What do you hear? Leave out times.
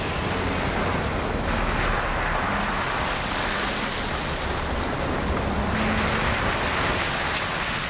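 Jeep Wranglers driving one after another through a shallow river crossing: the tyres throw up spray in repeated surges of splashing over the low run of their engines.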